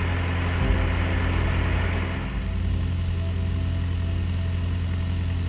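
Narrowboat engine running steadily with a low, even drone, and a brief thump about half a second in.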